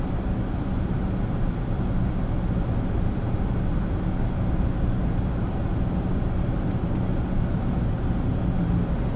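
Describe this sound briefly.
Steady cabin drone of an ATR 72 turboprop on approach, heard in the cockpit: a low engine and propeller hum under rushing airflow.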